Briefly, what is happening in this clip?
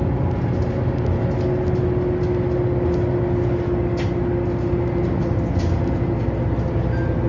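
Inside a Renault Citybus 12M city bus under way: the steady drone of its diesel engine and drivetrain.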